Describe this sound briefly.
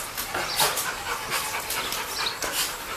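Pit bull puppies and an adult dog scuffling on a tiled floor.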